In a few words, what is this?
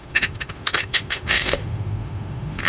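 hand tools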